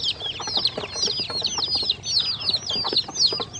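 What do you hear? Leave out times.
A brood of baby chicks and ducklings peeping continuously, a rapid stream of high-pitched, falling peeps from many birds at once.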